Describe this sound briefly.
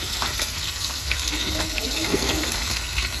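Fish frying in oil in a wok over a wood fire: a steady, low sizzle with a few faint pops.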